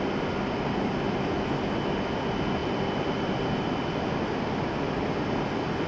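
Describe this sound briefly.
Steady hum of an E7 series Shinkansen standing at the platform with its doors open, its air-conditioning and on-board equipment running.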